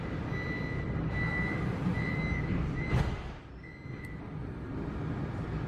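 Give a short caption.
Interior of a Vienna U-Bahn U1 subway car pulling out of a station.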